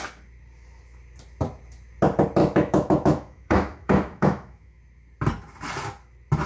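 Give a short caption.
A trowel scraping and knocking against the inside of a plastic 5-gallon bucket while scooping out thinset mortar.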